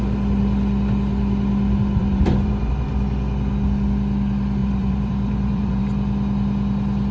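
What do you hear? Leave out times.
Rear-loader garbage truck idling steadily with a constant hum. Yard-waste carts are tipped into the hopper.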